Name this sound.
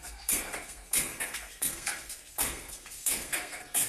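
hammer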